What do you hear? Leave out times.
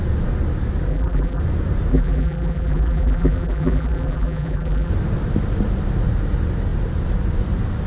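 Steady road noise inside a moving car's cabin at highway speed: an even, low rumble of tyres and engine.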